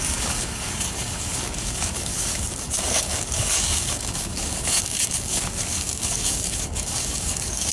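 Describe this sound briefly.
Clear plastic wrapper crinkling and rustling as it is handled, in a run of scattered crackles.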